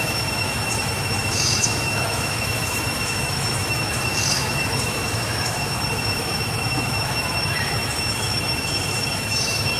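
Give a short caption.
Steady background ambience.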